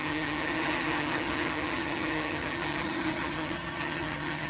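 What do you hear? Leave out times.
Electric countertop blender motor running steadily, pureeing a liquid barbecue-sauce base of ketchup, orange juice and seasonings.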